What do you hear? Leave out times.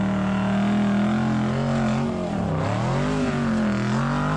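Off-road truck engine revved hard under load while towing a stuck vehicle out of deep sand, its wheels spinning and throwing sand.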